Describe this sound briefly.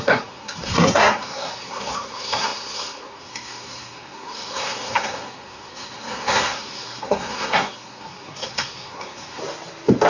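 Wooden chair legs being handled and fitted into an old bentwood chair's seat frame: irregular wooden knocks and clacks with a few short scraping rubs.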